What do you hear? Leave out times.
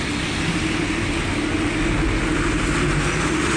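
MAZ-203 city bus pulling away from a stop.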